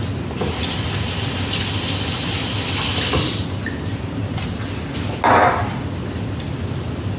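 A kitchen tap runs briefly for a few seconds, then a single sharp clink against a glass mixing bowl, the loudest sound, a little over halfway through.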